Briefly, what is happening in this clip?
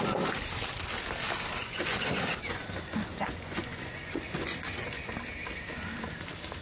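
Light clicks and taps of thin bamboo skewers being pushed through raw chicken drumsticks and knocking on a wooden chopping board.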